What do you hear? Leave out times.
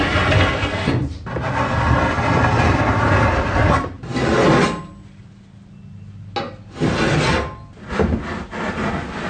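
Hand file rasping along the edge of a 3/8-inch 6061-T6 aluminum plate daggerboard to smooth away machining marks.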